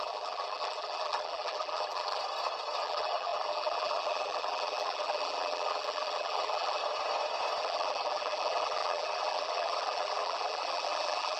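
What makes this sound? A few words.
quad bike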